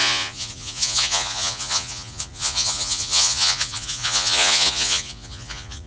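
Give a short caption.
Cellophane shrink-wrap on a deck of cards crinkling and tearing as it is peeled open: a run of sharp crackles.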